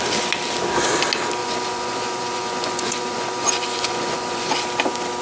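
A few sharp metal clicks and light scraping as a set screw is worked out of a collar on a lathe gearbox shaft, over a steady hum; a burst of handling noise near the end.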